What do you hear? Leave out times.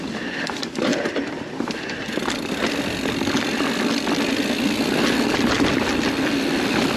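Mountain bike rolling along a dirt singletrack: a steady rush of knobby tyres on packed dirt and leaves, with scattered clicks and knocks as the bike rattles over bumps.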